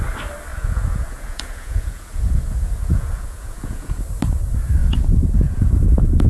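Wind buffeting a phone's microphone as an uneven low rumble, with a few sharp clicks scattered through it.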